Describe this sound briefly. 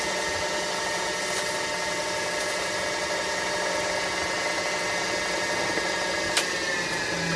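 Industrial vegetable crushing machine running, its electric motor and cutter giving a steady mechanical hum with a gritty grinding noise as it reduces vegetables to paste.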